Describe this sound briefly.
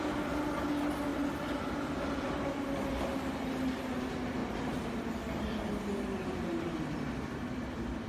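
81-717.5P metro train pulling in along a station platform and slowing: a steady rumble of wheels on rail with a whine that slowly drops in pitch as it brakes.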